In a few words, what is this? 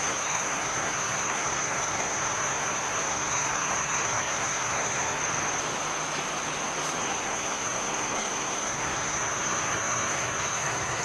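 insect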